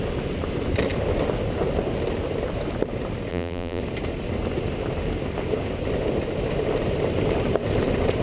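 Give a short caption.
A car driving along a road: steady, unbroken road and engine noise, with a few faint knocks from bumps.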